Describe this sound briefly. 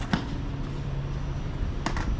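Street noise with scattered clicks and rattles.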